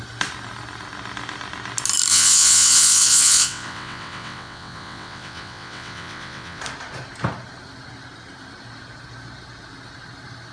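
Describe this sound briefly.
Home-built magnet flywheel machine with a 5 kg flywheel, driven by a small 12 V electric motor, running with a steady low hum.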